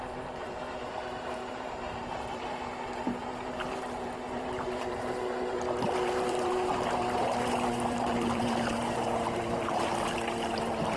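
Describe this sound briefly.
A war canoe being paddled, with a steady rush of water and occasional knocks.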